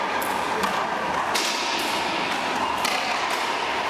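Racquetball rally: the rubber ball smacking off racquets and the court walls, four sharp hits at uneven intervals over a steady background hiss.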